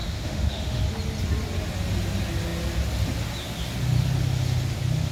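Low, steady engine rumble that swells a little about four seconds in, with a few short, high bird chirps over it.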